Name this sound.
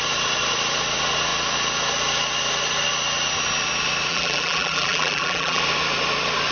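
saw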